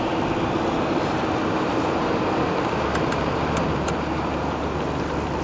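1992 first-generation Toyota Aristo driving slowly, heard from inside the cabin: steady engine and road noise, with a low hum that grows a little stronger about halfway through and a few faint clicks.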